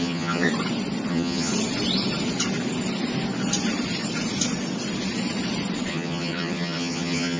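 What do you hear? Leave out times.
Garden ambience.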